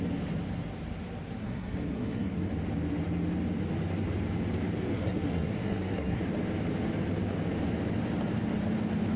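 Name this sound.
vehicle interior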